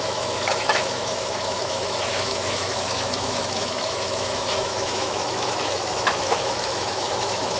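Chicken meatballs with onion, tomato and bell pepper sizzling in oil in a frying pan: a steady frying hiss with a few sharp pops.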